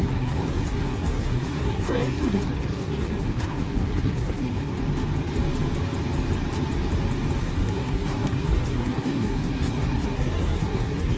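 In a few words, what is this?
background noise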